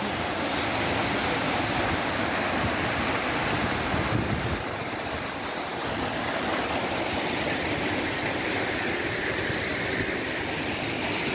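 Waterfall rushing steadily close by, with some low wind rumble on the microphone.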